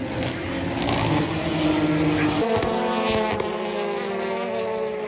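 Racing car engines running hard as cars lap the circuit. About halfway through, a louder engine note takes over and its pitch falls slowly.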